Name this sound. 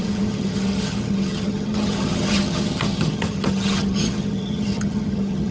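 hum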